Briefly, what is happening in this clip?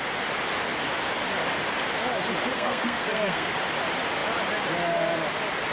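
A tall waterfall with several streams falling down a cliff into the pool below, a steady, loud rush of water. Faint voices of people talking come through under it now and then.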